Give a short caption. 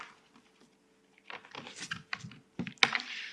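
Paper handling at a lectern microphone.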